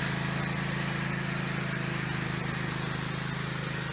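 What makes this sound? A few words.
ride-on mower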